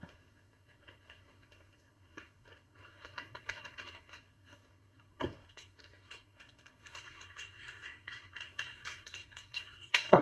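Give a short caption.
Small drain-fitting parts being handled and fitted together by hand.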